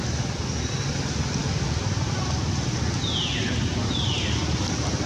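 Steady low wind rumble on the microphone. About three and four seconds in come two short high calls, each falling in pitch.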